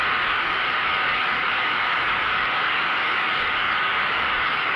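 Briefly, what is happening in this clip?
RC model airplane's motor and propeller running at a steady speed, heard from a camera mounted on the plane: a steady high whine over loud rushing air noise, with no change in pitch through the flight.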